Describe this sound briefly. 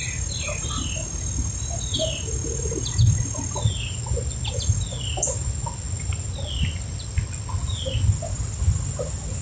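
Backyard insect and bird chorus.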